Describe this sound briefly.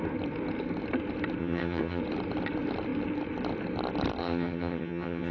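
Steady rumble and rattle of a bicycle rolling along a paved path, picked up by a camera mounted on the bike, with frequent small clicks and knocks from bumps in the surface.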